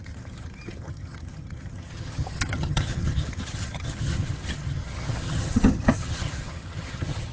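Wind buffeting the microphone, a steady low rumble, with a few sharp clicks and knocks of handling at about three seconds and again about six seconds in.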